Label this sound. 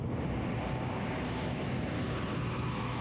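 turboprop aircraft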